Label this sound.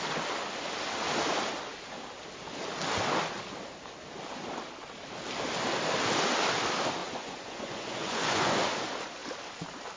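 ocean waves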